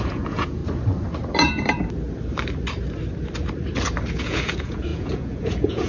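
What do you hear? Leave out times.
Steady low hum of an office with small clicks and knocks of things handled at a desk.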